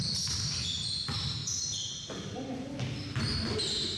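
A basketball game in a gym: a ball bouncing on the court, with irregular thuds, and sneakers squeaking on the floor in short high squeals. Players' voices call out over it, in an echoing hall.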